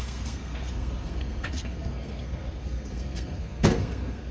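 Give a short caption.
Street traffic: a steady low engine rumble from road vehicles.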